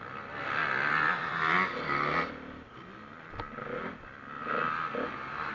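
Dirt bike engine revving up and easing off as it rides, loudest about a half to two and a half seconds in and again around four and a half seconds in. A single sharp click just under three and a half seconds in.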